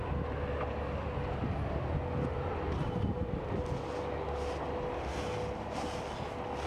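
Steady low rumble with a thin, steady hum above it. Faint short rustles come and go from about halfway through.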